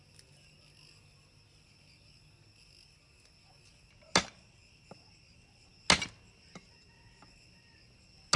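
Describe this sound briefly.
Knife blade striking a wooden cutting board: a few separate cuts.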